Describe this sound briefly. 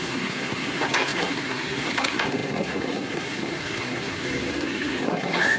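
Gehl 3410 skid steer loader's engine running.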